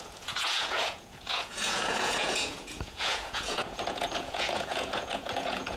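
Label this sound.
rustling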